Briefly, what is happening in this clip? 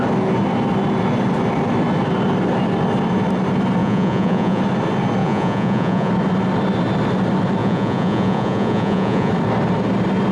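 Steady running noise of a JR East E4 series double-deck Shinkansen at speed, heard inside the vestibule deck: an even rumble of the train on the rails, strongest low down, with no letup or change.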